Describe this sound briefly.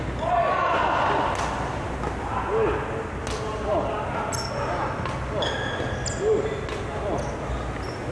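Badminton rally sounds on a wooden hall floor: many short sharp racket strikes on the shuttlecock, with brief high shoe squeaks and footsteps in between.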